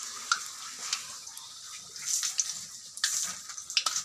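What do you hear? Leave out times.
Bay leaves frying in hot oil in an iron kadai.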